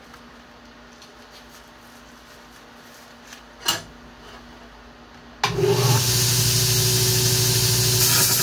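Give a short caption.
A quiet pause with a single knock.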